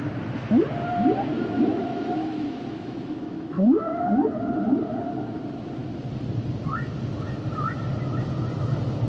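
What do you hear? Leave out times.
Humpback whales singing underwater.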